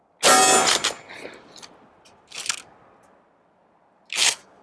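A Remington 870 pump-action shotgun fires a shot of buckshot about half a second in. The pump is then racked back and forward, one clack about two seconds later and another near the end, trying to feed the next shell from a magazine that has been failing to feed.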